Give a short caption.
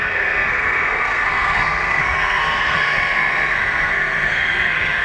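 Tamiya 1/14-scale RC semi truck driving.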